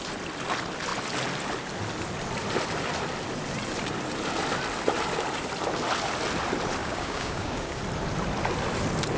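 Steady rushing of wind on the microphone over choppy open water, with no distinct events standing out.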